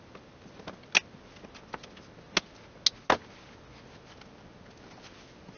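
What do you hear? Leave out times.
Irregular sharp clicks and taps of tools and small parts being handled on a flat-screen TV's metal back panel during reassembly.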